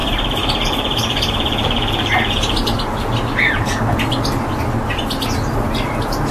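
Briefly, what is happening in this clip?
Birds chirping.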